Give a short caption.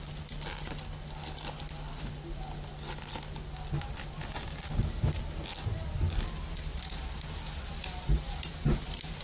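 Black POLO LAND bag being handled: small clicks and jingles of its metal zipper pulls and clips.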